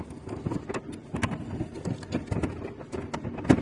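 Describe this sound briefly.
Irregular clicks, small knocks and rustling as the plastic plug-in terminal connectors and wires of a CO2 laser cutter's controller wiring are handled and pulled about.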